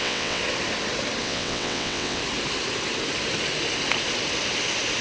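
Snowmelt stream cascading over rocks between snow banks: a steady rushing of water.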